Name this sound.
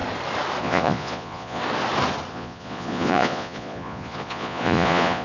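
leaves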